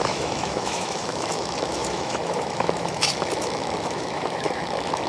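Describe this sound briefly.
Scattered footsteps and knocks from handling a hand-held camera while walking, over a steady outdoor hiss.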